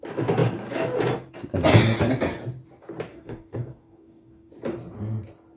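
Embroidery hoop of a CNY E900 embroidery machine being handled, unclipped from the carriage arm and lifted off: a series of irregular plastic clicks, knocks and rattles.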